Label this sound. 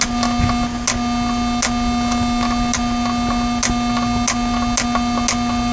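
solenoid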